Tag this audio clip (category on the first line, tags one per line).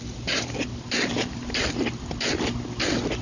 Sound effects > Human sounds and actions
Phone-recording
crunchy
crunch
foley
footsteps